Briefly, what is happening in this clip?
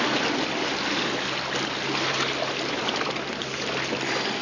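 Sea water washing and splashing against shore rocks, mixed with wind on the microphone, as a steady rush.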